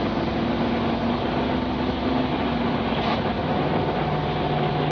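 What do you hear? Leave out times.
Car engine running at a steady cruise with road and wind noise, heard from inside the cabin.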